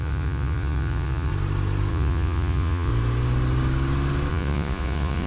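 Triumph Speed Triple 1200 RS's inline three-cylinder engine pulling steadily under light throttle, its pitch rising slowly as the bike gathers speed.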